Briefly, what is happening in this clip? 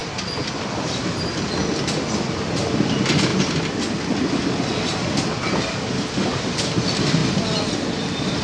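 Indian Railways passenger coaches rolling past at close range, a steady rumble with the wheels clattering over the rails.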